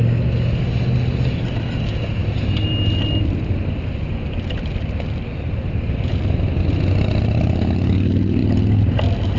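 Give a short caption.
Street traffic heard from a bicycle: car engines idling and pulling away, one rising in pitch as it speeds up. Later comes a steady rush of wind on the microphone as the bike rides along.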